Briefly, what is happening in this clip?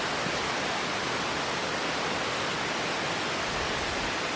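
A steady outdoor rushing noise in a bamboo forest, even and unchanging throughout.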